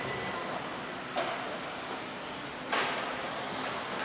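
Radio-controlled 4WD off-road buggies racing on an indoor dirt track: a steady whirring noise of motors and tyres, echoing in the hall, broken by two sharp knocks about a second and a half apart.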